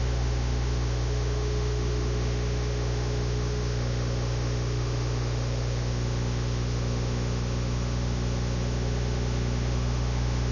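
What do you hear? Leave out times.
Steady electrical hum, a stack of low tones over hiss, from an old police dashcam tape recording.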